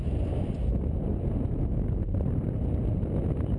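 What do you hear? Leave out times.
Wind rushing over the microphone of a paraglider in flight: a loud, steady low rumble of buffeting air.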